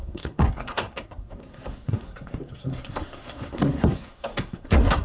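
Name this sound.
door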